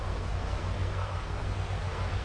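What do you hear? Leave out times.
Shallow river water running over a gravel riffle: a steady rushing, with a low rumble underneath.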